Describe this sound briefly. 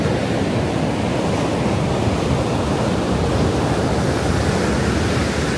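Ocean surf breaking and washing up a sandy beach in a continuous wash that swells and eases. Wind buffets the microphone, adding a low rumble.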